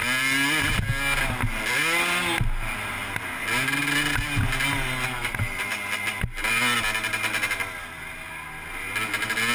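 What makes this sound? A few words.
dirt bike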